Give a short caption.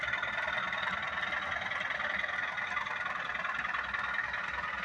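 OO gauge model trains running over a layout bridge: steady motor and wheel-on-track running noise.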